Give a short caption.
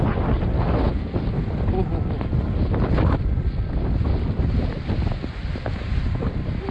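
Loud wind rushing and buffeting over the microphone of a camera carried on a horse moving fast on a riding track, the air noise swelling and dipping unevenly.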